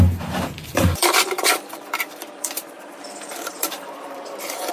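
Light, scattered knocks and clicks of wooden boards and a steel ruler being handled and set down on a wooden workbench.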